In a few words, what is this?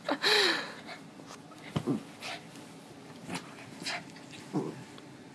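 dog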